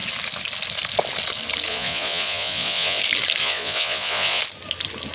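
Hilsa fish pieces frying in hot oil in a steel kadai, a steady sizzle with small crackles as they are turned with a metal spatula. The sizzle drops off sharply near the end.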